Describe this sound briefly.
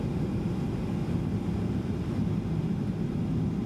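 Steady low rumble of a Boeing 737-800's CFM56-7B engines and airflow heard inside the rear cabin on final approach.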